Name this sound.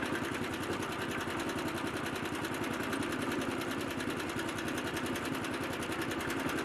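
truck engine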